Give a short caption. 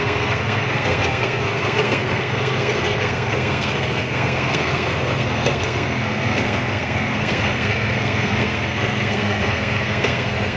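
John Deere 5310 tractor's three-cylinder diesel engine running steadily at working revs while driving a rotary tiller on its PTO, with a few small knocks.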